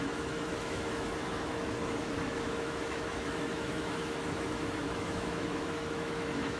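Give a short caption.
Metal-cutting machine tool running steadily as it cuts the teeth of a large steel gear.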